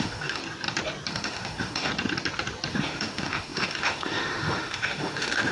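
Small screwdriver turning a tiny screw in a plastic packaging base: faint, irregular clicks and light plastic scraping.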